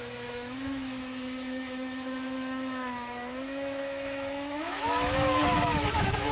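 Feilun FT011 RC speedboat's brushless motor whining at a steady pitch. The pitch steps up about three seconds in, then climbs and gets louder a second or two later with a rushing noise underneath as the throttle opens.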